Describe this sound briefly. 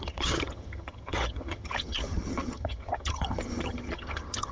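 Syrian hamster chewing a mealworm close to the microphone: quick, sharp crunching clicks at irregular intervals.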